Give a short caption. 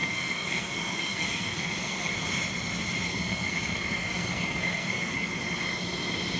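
F-16 fighter jet engines running at taxi power: a steady, high-pitched turbine whine over a low hum.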